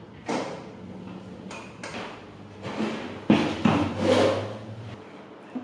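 Bags and kiteboarding gear being handled and set down on a hard floor: a string of rustles, knocks and scrapes about a second apart, the loudest about halfway through.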